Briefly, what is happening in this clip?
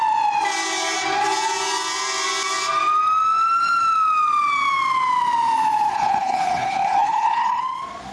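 Fire engine siren wailing, sweeping slowly up and down in pitch.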